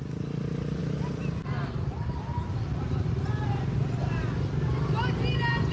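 Motorcycle and quad bike engines running at low speed in a slow-moving group, a steady low rumble that grows a little louder toward the end. Voices call out over it, most of them near the end.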